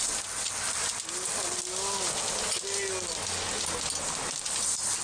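Batter sizzling in hot cast-iron fish-shaped bungeoppang molds, a steady hiss with many small crackles.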